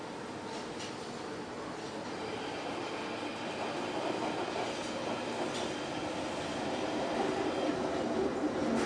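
London Underground Northern Line 1995 Tube Stock train running through a deep-level tunnel, heard from inside the carriage: a steady rumble of wheels on rail with a few sharp clicks, getting gradually louder.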